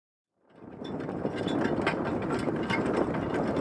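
Single-horse driving carriage under way, its metal frame and wheels rattling over a dirt track with irregular clicking mixed into the noise of the ride. The sound fades in just over half a second in.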